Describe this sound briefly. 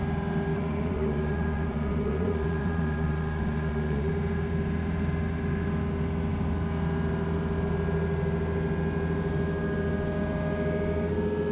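Takeuchi excavator's diesel engine running steadily at working speed, with a steady high tone over the engine hum while it lifts and swings a length of pipe on a chain.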